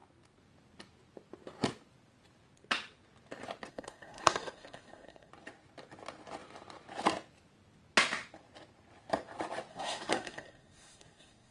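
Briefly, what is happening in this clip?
Clear plastic tube packaging being handled and opened by hand.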